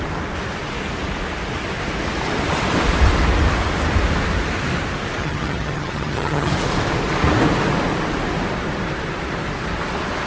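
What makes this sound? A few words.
ocean waves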